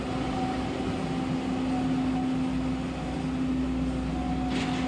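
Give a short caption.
Bobcat skid-steer loader's diesel engine running steadily.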